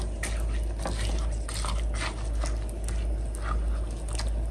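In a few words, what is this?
food preparation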